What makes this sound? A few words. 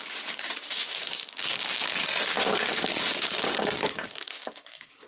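plastic bag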